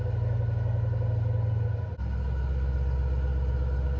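2006 Ford Mustang idling with a steady low exhaust rumble. About two seconds in the note settles lower, and the engine starts to rev right at the end.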